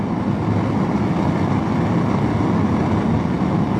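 Bunsen burner's blue gas flame burning with a steady low rush.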